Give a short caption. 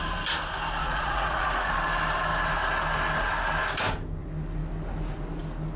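Ryobi cordless caulking gun's motor running steadily as it pushes two-part anchoring adhesive through a mixing nozzle into a bolt hole.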